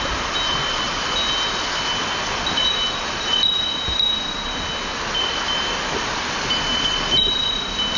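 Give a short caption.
Insects trilling.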